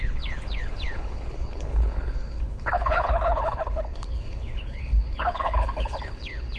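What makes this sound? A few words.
wild turkey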